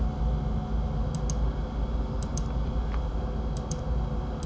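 Computer mouse clicking: about five pairs of short, sharp clicks, each a button press and release, spread over a few seconds above a low steady hum.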